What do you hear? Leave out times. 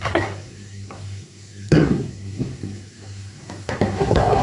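Plastic action figures being handled on a clear plastic packaging tray: irregular crinkling and rustling of the thin plastic, broken by a few sharp knocks of the figures against the tray and a wooden tabletop.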